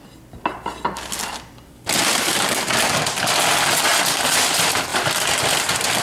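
A foil-lined potato chip bag crinkling loudly as it is handled, starting suddenly about two seconds in, after a few light knocks.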